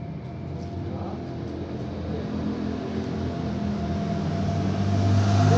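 Road traffic: the engine hum and tyre noise of passing vehicles, growing steadily louder toward the end as a truck approaches.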